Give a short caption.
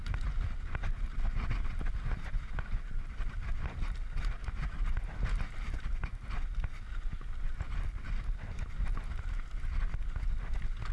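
Mountain bike riding fast down a rough dirt singletrack: wind buffeting the microphone with a steady low rumble, and a constant run of sharp clicks and rattles as the bike jolts over the bumps.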